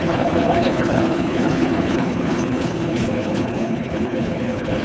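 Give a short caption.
Passenger train hauled by an electric locomotive rolling past along the platform.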